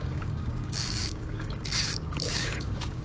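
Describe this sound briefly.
Wind rumbling on the microphone.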